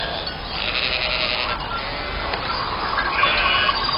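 Sheep bleating in the background, a couple of faint bleats, one about a second in and another near the end.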